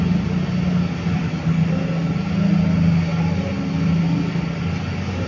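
National F-EY149 56-inch industrial ceiling fan running: a steady low motor hum.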